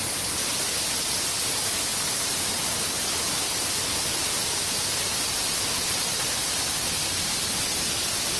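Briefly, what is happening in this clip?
Heavy thunderstorm downpour: a steady, dense hiss of rain falling on pavement and roofs.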